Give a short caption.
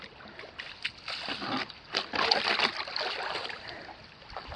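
Kayak paddle strokes dipping and splashing, with water sloshing around the hull as the kayak glides in to shore.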